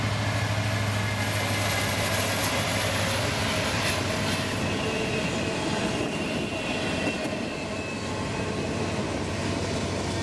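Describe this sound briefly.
Diesel-electric freight locomotives (EMD SD70M-2s and a GE C44-9W) running past close by, a loud low engine drone that swells and eases as the units go by. Under it, the train's wheels roll and rattle over the rails.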